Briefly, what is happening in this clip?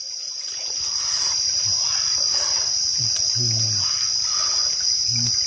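Steady high-pitched insect chorus of forest insects, droning without a break.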